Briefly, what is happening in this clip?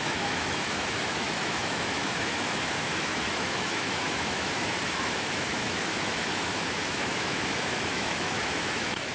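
Waterfall pouring over rock cascades.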